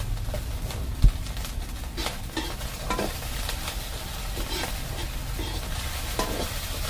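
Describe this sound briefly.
Food frying in oil in a kadai (wok) over a wood fire: a steady sizzle with a utensil stirring and scraping the pan in many short clicks.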